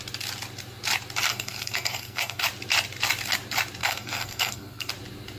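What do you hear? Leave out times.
A plastic 2x2 Rubik's cube being turned quickly by hand.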